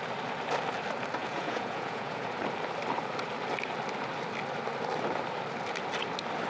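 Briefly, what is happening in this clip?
Beef steak sizzling in a cast iron pan: a steady hiss with scattered pops and crackles.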